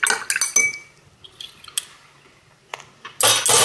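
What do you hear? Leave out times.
Glass stirring rod clinking quickly and repeatedly against the inside of a glass beaker, stirring hydrochloric acid fast into diluted water glass (sodium silicate solution) as it sets into silicic acid gel.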